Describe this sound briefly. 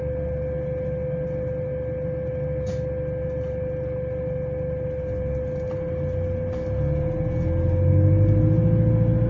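A steady whining tone from a fan on a hybrid double-decker bus, an odd noise to the rider, heard from inside the passenger saloon.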